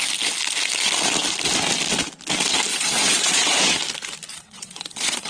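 Clear plastic wrap crinkling as hands peel it off a motorcycle alarm disc lock. It goes on almost without a break for about four seconds, eases off, then crinkles once more near the end.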